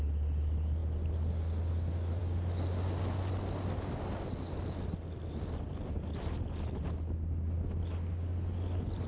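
Wind rumbling steadily over the microphone of a camera mounted on a moving car, over the driving noise of a Mazda RX-8 with a swapped-in 13B-REW rotary engine.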